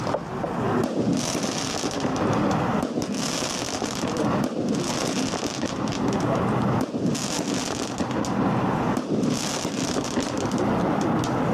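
Vulcan 'Total Maythem' fireworks battery firing shot after shot into the air, with sharp bangs and a crackling hiss from the bursts returning about every two seconds.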